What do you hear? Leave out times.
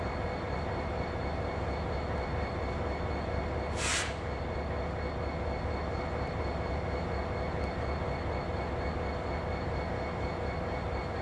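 Freight train running with a steady rumble and a few constant tones held throughout.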